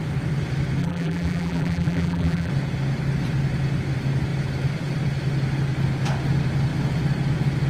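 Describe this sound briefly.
Engine hum running steadily.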